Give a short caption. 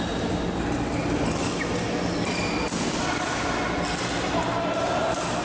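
Badminton play across several courts: rackets hitting shuttlecocks with short sharp pops, and shoes squeaking briefly on the court mats, echoing in a large hall over a constant murmur of players' voices.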